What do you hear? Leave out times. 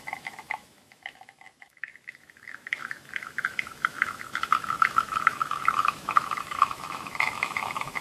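Espresso machine pulling a shot through a bottomless portafilter, the espresso sputtering and pouring into a cup.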